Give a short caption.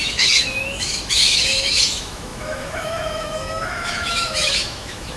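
Wild countryside birds singing and calling.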